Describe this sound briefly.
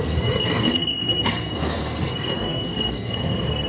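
Amtrak train hauled by a Siemens ACS-64 electric locomotive running past along a station platform, with a steady rumble of wheels on rail.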